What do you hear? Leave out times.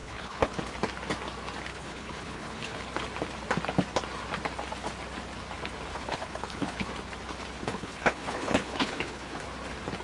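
Rain pattering: dense, irregular drops and ticks over a steady hiss.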